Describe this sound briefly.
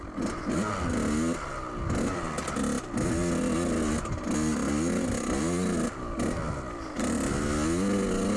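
Kawasaki KX100 two-stroke dirt bike engine ridden hard along a trail, its pitch climbing and dropping over and over as the throttle is opened and shut.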